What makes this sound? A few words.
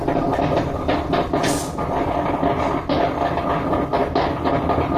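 stirring spoon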